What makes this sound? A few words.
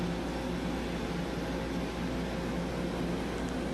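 bus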